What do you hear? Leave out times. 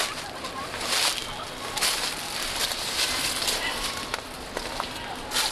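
Footsteps crunching through dry leaf litter and brush.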